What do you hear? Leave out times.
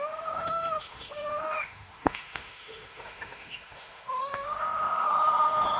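Bantam and silkie chickens with their chicks: a steady scatter of short, high chick peeps and hens clucking.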